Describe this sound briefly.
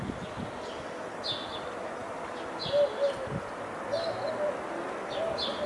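Small birds chirping over and over.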